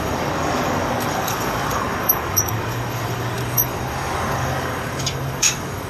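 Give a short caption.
A few light metallic clicks and clinks as lock washers are fitted onto the strainer flange's bolts.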